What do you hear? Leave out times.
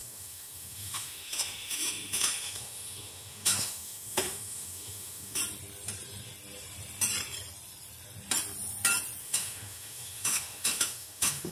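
Spatula stirring and scraping sliced celtuce and scrambled egg in a stainless steel wok.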